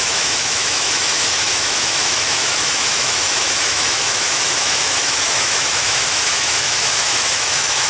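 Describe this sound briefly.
Heavy ocean surf breaking on the beach: a steady, even rush of waves and whitewater, with no single crash standing out.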